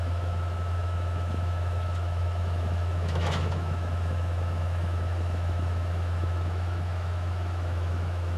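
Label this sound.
skid steer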